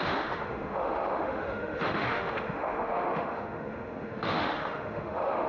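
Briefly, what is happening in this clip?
Rifle shots fired at will, about two dozen single reports and quick clusters at irregular intervals, over a continuous background din that swells and fades.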